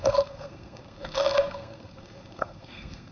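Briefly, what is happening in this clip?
Metal tongs clicking and tapping against a pan as a roast chicken is lifted out of it: about half a dozen faint light taps.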